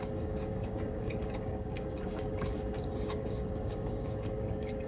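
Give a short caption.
A man chewing a mouthful of burger with his mouth closed.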